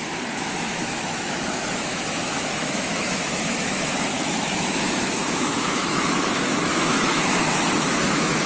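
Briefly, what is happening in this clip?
Mountain stream rushing over rocks and spilling down a small waterfall, a steady roar of water that grows louder as it goes.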